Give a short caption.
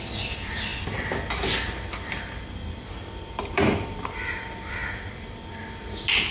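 Bird calls in the background, caw-like, with a few sharp clicks or knocks.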